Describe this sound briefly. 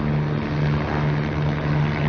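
A firefighting helicopter's rotor and turbine engine, a steady low drone that grows steadily louder as the helicopter comes closer.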